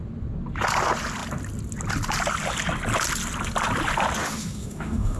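A hooked largemouth bass splashing at the water's surface beside the boat as it is reeled in on a topwater popper, in uneven bursts of splashing from about a second in, over a low steady rumble of wind on the microphone.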